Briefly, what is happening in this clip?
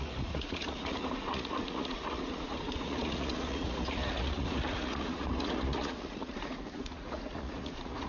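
Mountain bike rolling down a dirt singletrack.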